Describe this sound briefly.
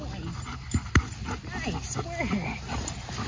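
A dog making short vocal sounds, mixed with a person's quiet voice, over a low steady hum.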